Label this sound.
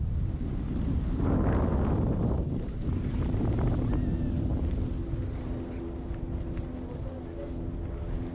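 wind noise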